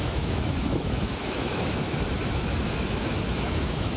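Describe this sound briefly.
Waterfall pouring into a fast river pool: a loud, steady rush of falling water.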